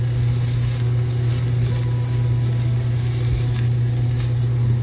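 Diced onions sizzling as they sauté in an Instant Pot's stainless steel inner pot, stirred with a silicone spatula that scrapes lightly against the steel. A steady low hum runs underneath.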